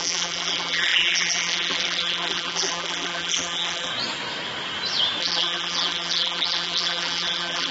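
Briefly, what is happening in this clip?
Wild birds calling in the background.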